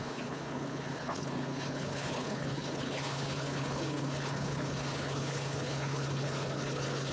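Small boat's engine idling with a steady hum while a trap is hauled aboard, with a few faint clicks.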